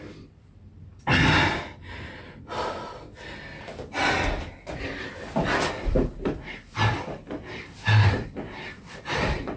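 A man breathing with exertion during burpees with push-ups: short, irregular exhales and gasps, after a quiet moment at the start.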